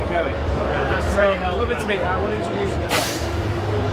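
The CO2 gas cartridges of two F1 in Schools model race cars being pierced at the launch, a short sharp hiss of gas about three seconds in, over crowd chatter.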